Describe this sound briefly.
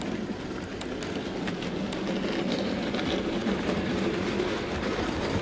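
Heljan Class 14 OO gauge model diesel locomotive running along the track with a train of wagons: motor hum and wheels clicking over the rail joints, growing louder as it comes closer.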